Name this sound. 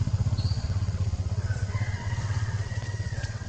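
vehicle engine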